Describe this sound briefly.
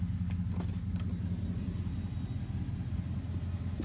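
Dodge Ram 1500's 5.7 Hemi V8 idling steadily, left running to watch its coolant temperature after a new temperature sending unit was fitted.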